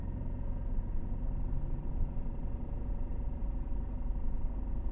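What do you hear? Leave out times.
Bus running, heard from inside the cabin.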